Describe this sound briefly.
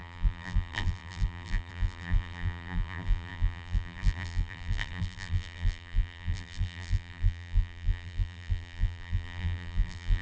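Mountain bike rolling over a rough dirt trail: a rapid, uneven run of dull low thumps as the bike and rider are jolted over bumps, with sharp clicks and rattles scattered through it. The sound is muffled, as heard by a chest-mounted action camera.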